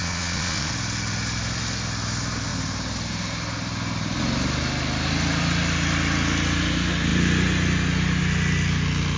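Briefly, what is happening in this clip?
Argo 8x8 700HD amphibious ATV's engine running steadily while the vehicle moves through water and out onto land.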